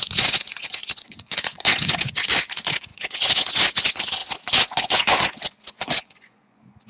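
Trading-card packs and cards handled close to the microphone: a dense crinkling and rustling of wrapper and cards for about seven seconds, then a few light clicks near the end.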